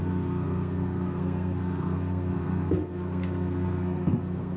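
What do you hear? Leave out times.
Engine driving a Corley circle sawmill running steadily.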